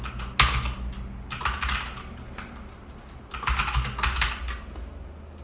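Computer keyboard typing in a few short bursts of keystrokes, with a low steady hum underneath.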